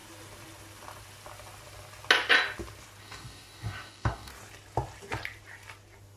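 Onion puree frying with whole cumin in hot oil in a wok, a faint steady sizzle. A wooden spoon stirs it, scraping and knocking against the pan several times, loudest about two seconds in.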